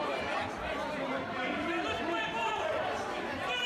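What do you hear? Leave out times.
Gymnasium crowd talking and calling out, with a basketball bouncing on the hardwood court.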